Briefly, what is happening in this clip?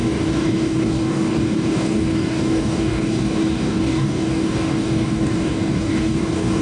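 Cabin noise of a Boeing 737-800 on final approach: the CFM56-7B jet engines give a steady loud hum under a rush of air.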